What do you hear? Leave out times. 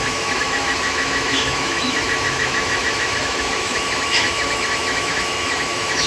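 Creality Ender 3 3D printer running a print: a steady hum from its cooling fans under the whirring of its stepper motors as the print head moves. A few short clicks come through.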